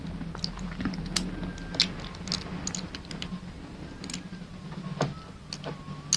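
Cast metal pieces of a Hanayama Cast Padlock puzzle clicking and clinking against each other as they are turned and slid by hand: irregular sharp clicks, some louder than others, with the loudest at the very end.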